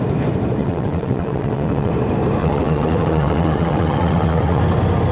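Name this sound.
diesel locomotive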